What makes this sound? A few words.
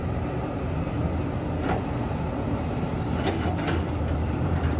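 bulldozer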